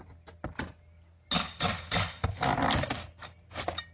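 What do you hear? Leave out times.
Wooden lap siding boards being pried and ripped off a wall with a claw hammer and a flat pry bar: irregular bursts of cracking and splintering wood, with knocks and metal clinks from the tools.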